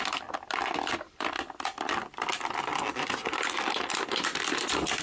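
Clear plastic packaging bag crinkling and crackling as hands handle an action figure inside it, a dense run of irregular crackles.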